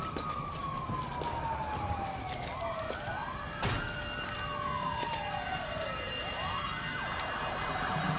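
Two or more sirens wailing in slow, overlapping sweeps that fall and rise in pitch over several seconds, with a single sharp bang about three and a half seconds in.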